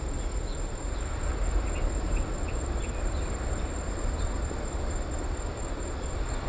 蘇澳鎮存仁里, Yilan County - In the woods
In the Waterfowl Sanctuary, Hot weather, Birdsong sound, Small village, Cicadas sound, Sound of the waves